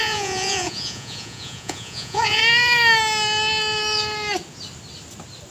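An animal calling twice: a drawn-out call of about a second, then a longer, steadier one of about two seconds.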